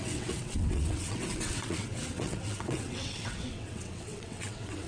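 Wooden rolling pin rolling paratha dough on a flour-dusted board, a soft repeated rubbing. A dull thump comes about a second in, and a few light taps follow later.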